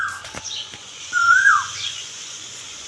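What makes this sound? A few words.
bird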